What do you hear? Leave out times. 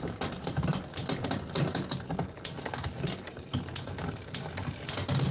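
Mountain bike drivetrain turned by hand: the chain runs over the spinning rear cassette with a dense, irregular run of clicks and ticks as the rear derailleur shifts through the gears. The shifting is clean on the freshly built bike and needs no adjustment.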